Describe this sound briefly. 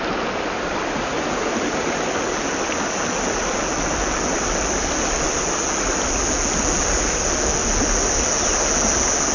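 Shallow river water running over a stony bed, a steady rush that slowly grows louder.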